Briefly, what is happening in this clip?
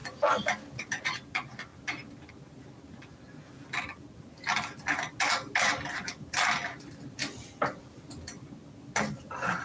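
Irregular clicks, taps and rustles of hands handling e-bike parts while fitting the front wheel.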